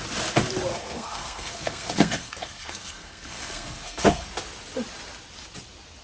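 Items being handled while boxes are gone through: rustling with several sharp knocks as things are picked up and set down, the loudest about two and four seconds in.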